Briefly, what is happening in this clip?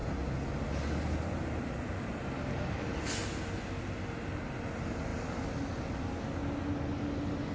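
Several buses running and manoeuvring with a steady low engine rumble.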